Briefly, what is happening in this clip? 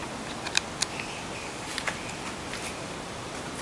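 A few light plastic clicks and taps from a hand working the 9V battery case's on/off switch.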